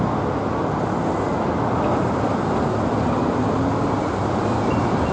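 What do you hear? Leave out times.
Road traffic at a busy multi-lane intersection: a steady mix of car and truck engines and tyre noise.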